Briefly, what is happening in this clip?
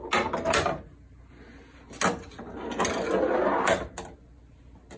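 Pinball machine in play.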